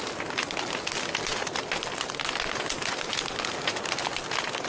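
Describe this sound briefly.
Wood logs burning on glowing embers, crackling: irregular sharp pops and snaps over a soft hiss.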